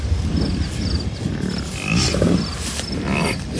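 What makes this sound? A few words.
bison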